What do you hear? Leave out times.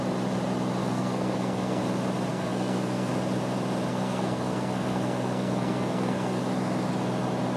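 Cabin noise of a small high-wing propeller plane in flight: the engine and propeller drone steadily with a few constant low hum tones over a rushing hiss, unchanging throughout.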